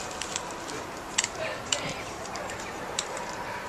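A few faint, sharp ticks and crunches of footsteps on burnt debris and paving, scattered a second or so apart over a low steady hiss.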